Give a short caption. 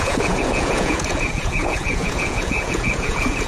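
Small waves lapping and washing over the rocks of a shallow reef flat, with wind on the microphone.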